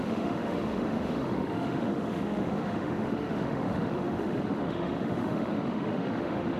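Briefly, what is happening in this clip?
New York City subway train running through the station, a loud, steady rumble of wheels on the track.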